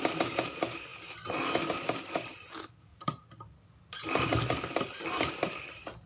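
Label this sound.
sewing machine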